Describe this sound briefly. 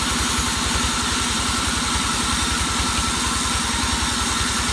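Large vertical band saw running steadily while sawing a timber slab: a constant machine drone with steady high tones, changing little as the wood is fed through.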